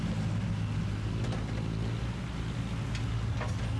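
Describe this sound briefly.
Diesel engines of dump trucks and a Kobelco hydraulic excavator running, a steady low engine drone that rises and falls in pitch as the machines work.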